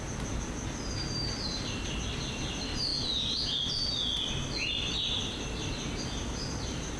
Soundscapes > Nature
Oriental Magpie Robin
It’s 4 a.m. in mid-April. In a quiet industrial town in Bengal, India, a Magpie Robin is probably the first to wake, singing softly in the dark. A drop of water hits a plastic shed again and again. A gecko makes a clicking sound. Far-off dogs bark. An airplane passes above. In the distance, a factory hums, and the sound of vehicles from a nearby highway slowly fills the air.
Bengal, Birds, Birdsong, Dawn, Doyel, Field-recording, H1n, India, Magpie-Robin, Nature